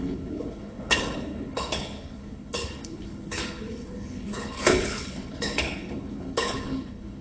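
Metal utensil clinking and knocking against a cooking pan about ten times at uneven intervals, as sautéed pieces of fish are lifted out.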